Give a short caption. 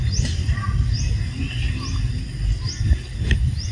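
Outdoor forest ambience.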